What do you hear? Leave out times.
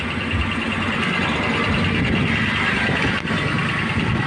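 Heavy diesel truck engine running steadily.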